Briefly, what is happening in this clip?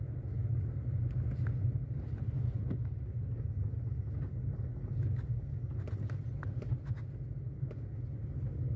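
Car driving on rough, wet gravel and patched asphalt, heard from the car. A steady low road-and-engine rumble runs throughout, with scattered knocks and rattles from bumps.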